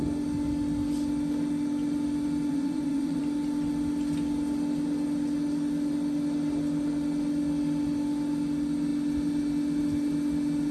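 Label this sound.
machine motor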